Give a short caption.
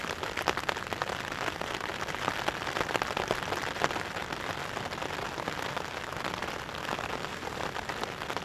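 Steady rain falling on the tent, heard from inside: a dense, even patter of drops on the fabric.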